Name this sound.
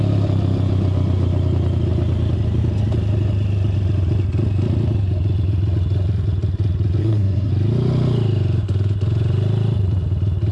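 motorcycle engine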